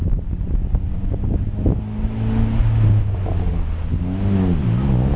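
Wind buffeting the microphone in gusts. From about one and a half seconds in, an engine runs in the background, its pitch dropping and rising again near the end.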